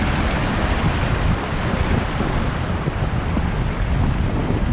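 Mountain river rushing over rocks in a steady loud rush, with gusts of wind buffeting the microphone in a low rumble.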